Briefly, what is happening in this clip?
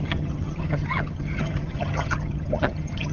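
Water splashing and sloshing as a large blue catfish is held in the water by a lip gripper beside a boat while it is revived.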